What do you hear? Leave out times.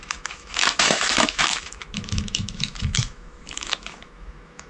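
Paper lid of an instant yakisoba tray and small plastic seasoning packets crinkling and rustling as they are handled, in irregular bursts with short pauses.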